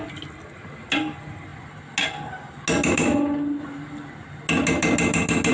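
A metal spoon stirring soaked wild rice in water in a pot, with watery sloshing and the spoon clinking against the pot: single clinks about once a second, then two quick runs of rapid clinks, one about two and a half seconds in and a longer one near the end.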